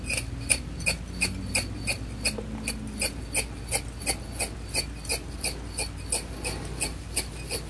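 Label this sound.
ticking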